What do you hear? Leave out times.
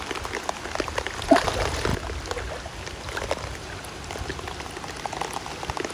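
Heavy rain falling on a river's surface: a steady hiss with many raindrops ticking close to the microphone, and a low rumble underneath.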